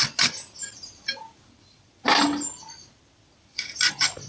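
Crisp cutting clicks of a curved hand blade slicing through raw mango, with light clinks of pieces dropping onto a metal plate: a few at the start, a louder one midway, and a cluster near the end.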